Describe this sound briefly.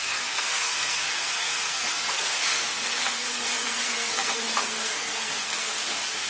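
Star fruit slices sizzling in oil in a non-stick frying pan, stirred with a wooden spatula that scrapes and taps against the pan now and then.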